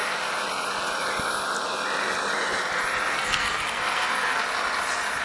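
Precision Matthews PM-1127 metal lathe running steadily while its tool takes the final light cut on the point of a turned steel dead center.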